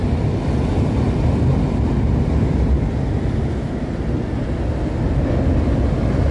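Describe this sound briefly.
Sea surf breaking over and washing around rocks, a steady rushing that rises and falls in slow swells.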